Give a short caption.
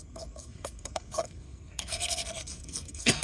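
A utensil scraping scrambled eggs out of a small camping pan, a run of irregular scratches and light knocks of metal on metal.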